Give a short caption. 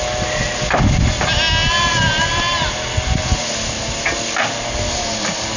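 Barbado–Dall cross sheep bleating.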